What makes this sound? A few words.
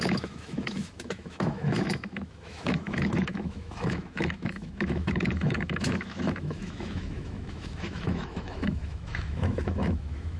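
handling noise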